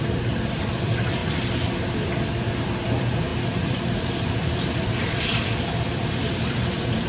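Steady hiss of a tap running at a kitchen sink, over ground beef frying in a skillet.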